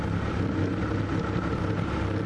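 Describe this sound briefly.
Motorboat engine running steadily while underway, a constant hum with a rushing noise over it.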